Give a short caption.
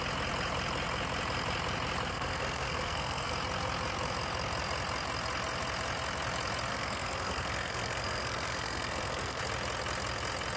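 2004 Ford F-350's 6.0L Power Stroke V8 turbo diesel idling steadily.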